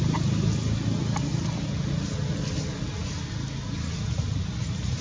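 Steady low outdoor rumble, with a few faint clicks about half a second and a second in.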